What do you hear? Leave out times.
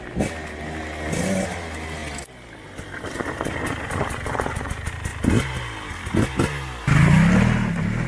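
Off-road motorcycle engines revving and riding past, cut between several shots, one of them a Husqvarna TE300i two-stroke enduro bike.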